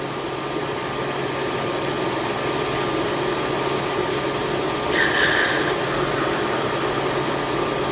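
Steady hiss with a low hum of room tone, like an air conditioner, and a brief soft sound about four and a half seconds in.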